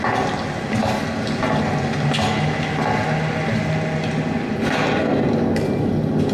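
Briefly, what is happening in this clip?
Underwater swimming-pool ambience: a steady, crackling hiss of water with a few soft knocks scattered through it.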